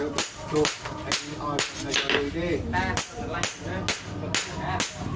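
Hand hammer striking a steel knife blade on an anvil in a steady rhythm, about two sharp blows a second.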